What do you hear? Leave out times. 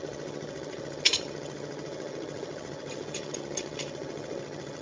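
Caulking gun being handled and loaded with a tube.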